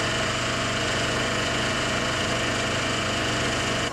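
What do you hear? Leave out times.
Portable petrol generator engine running steadily with a low hum.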